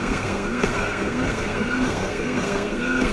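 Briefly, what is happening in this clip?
Personal watercraft engine running at speed, its pitch dipping and rising several times as the craft skips over chop, over a steady rush of water and wind.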